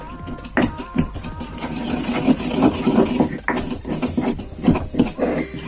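Wooden pestle pounding and grinding anise seeds, moistened with alcohol, in a wooden mortar: irregular knocks with a rasping scrape between them.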